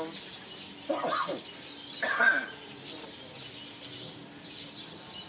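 Hill mynas calling: a loud pitched call at the start, then two more about a second and two seconds in, the last one loudest. After that only faint background chirping remains.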